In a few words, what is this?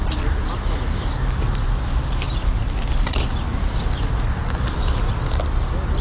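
pruning shears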